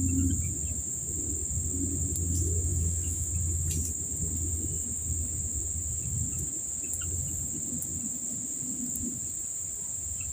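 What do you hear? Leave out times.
Steady high-pitched drone of forest insects under a low rumble on the microphone.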